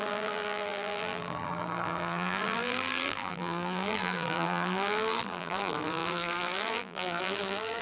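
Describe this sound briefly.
Racing car engine revving up and down over and over, its pitch climbing and falling in quick sweeps, with tyre squeals, a race-car sound laid over a power wheelchair's runs.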